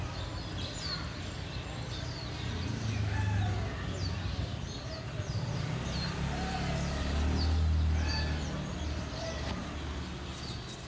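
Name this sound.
birds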